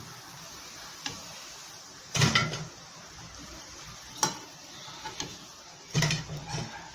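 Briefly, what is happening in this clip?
Pakodas deep-frying in hot oil in an iron kadai with a faint steady sizzle.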